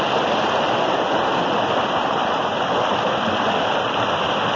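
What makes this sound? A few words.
stream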